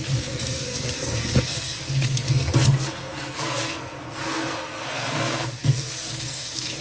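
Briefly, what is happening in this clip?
Kitchen faucet running into a stainless steel sink while dishes are rinsed under the stream, with a few knocks of dishware against the sink.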